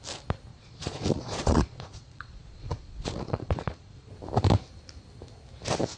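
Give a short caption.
Scattered soft clicks and short rustles of a smartphone being handled and tapped close to its microphone.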